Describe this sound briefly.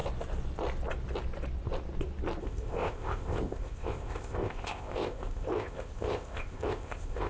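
Close-miked eating: irregular crisp bites, crunching and chewing of fried chicken, with wet mouth sounds between the bites.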